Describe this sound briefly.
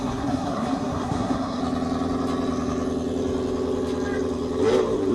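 Suzuki Bandit 600 inline-four engine in a Hyosung Comet 250 frame idling steadily.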